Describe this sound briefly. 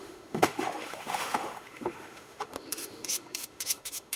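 Fillet knife being sharpened on a steel honing rod.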